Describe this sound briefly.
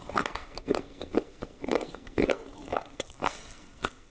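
Brittle slate bar being chewed right at a clip-on microphone.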